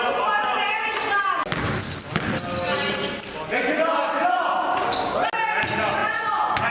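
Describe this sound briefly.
Basketball game sounds in a large gym: a ball bouncing on the hardwood court among scattered impacts, with players' voices running underneath.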